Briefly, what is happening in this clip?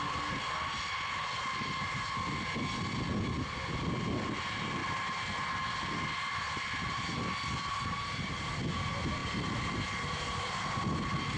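Jet engines of a B-52H bomber, its eight TF33 turbofans, running as it taxis.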